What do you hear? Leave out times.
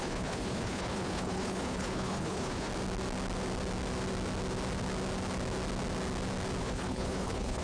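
Ultralight trike's engine and propeller running steadily at cruise in flight, a constant loud drone over rushing air.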